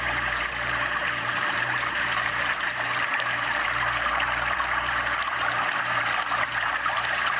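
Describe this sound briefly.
Loud, steady rush of a swollen, muddy river in flood, the water churning over a row of concrete blocks.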